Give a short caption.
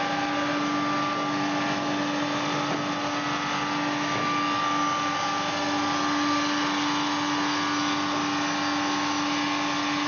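An FBST-220 milling-sawing line running: its electric-driven cutters and saws and the sawdust extraction fans make a steady hum with a higher whine over it.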